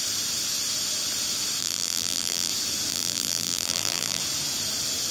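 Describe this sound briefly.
A steady, even hiss at a constant level with no distinct knocks or clicks.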